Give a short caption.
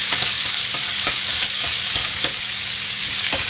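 Mixed vegetables (carrots, broccoli, capsicum, onion) sautéing in hot oil in a pan on a gas stove: a steady sizzling hiss with many small crackles and pops, over a steady low hum.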